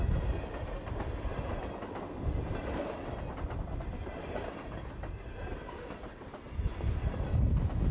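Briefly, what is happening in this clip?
Freight cars of a Buffalo & Pittsburgh Railroad train rolling past at speed: steel wheels clattering over the rail joints and crossing, with a heavy rumble that swells and fades as each car goes by.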